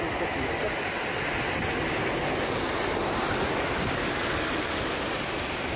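Steady rushing noise of a large murmuration of common starlings swirling overhead, swelling slightly in the middle.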